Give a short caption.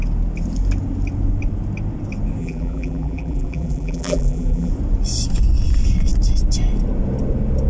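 Car engine and road noise heard inside the cabin as the car pulls away and picks up speed.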